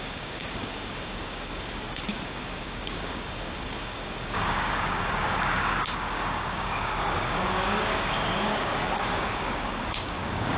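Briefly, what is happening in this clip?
Wood campfire crackling.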